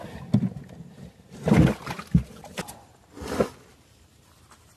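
A man grunting and breathing hard with effort as he climbs out of a deep post hole, a few short grunts with the loudest about two seconds in.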